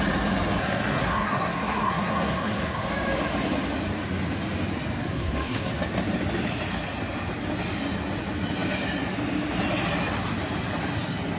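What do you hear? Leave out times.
Union Pacific intermodal freight train passing close at speed.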